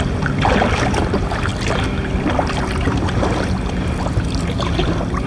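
Sea water lapping and splashing against a kayak's hull: an uneven wash of water noise with scattered small splashes.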